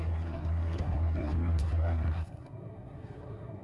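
A low steady engine-like drone, as from a vehicle running nearby, with faint voices over it. It cuts off sharply about two and a half seconds in, leaving quieter outdoor background.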